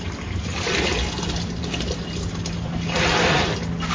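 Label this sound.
bilge pump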